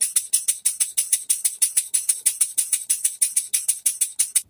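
Single-cylinder bar stock model engine running steadily, with a fast, even clicking of about eight beats a second. The beats cut off abruptly near the end.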